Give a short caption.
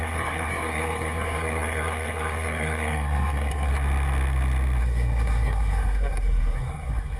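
Quad (ATV) engine running steadily while riding along a dirt track.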